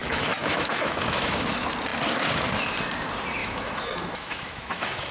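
Mountain bike riding on a dirt forest trail: tyres crunching over dirt and twigs, with a quick run of cracks and knocks in the first second and a louder clattering burst about two seconds in.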